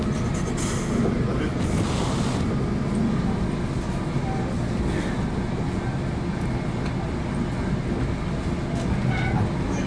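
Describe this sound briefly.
Inside a Metrolink commuter train at speed: the steady running rumble of the coach and its wheels on the rails.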